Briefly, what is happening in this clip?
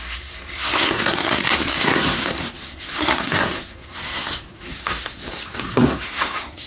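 Dry, crisp white chalky blocks being crushed and crumbled: an irregular run of crunches and crackles, with a few sharper snaps standing out.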